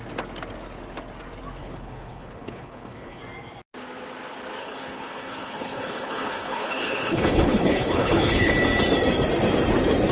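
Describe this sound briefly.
Film soundtrack in cuts.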